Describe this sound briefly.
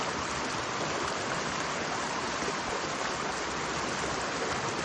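Flowing river water: a steady, even rush with no breaks or separate splashes.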